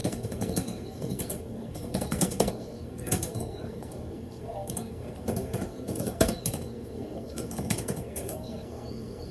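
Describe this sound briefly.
Typing on a computer keyboard: irregular runs of quick keystroke clicks with short pauses between them, over a faint steady hum.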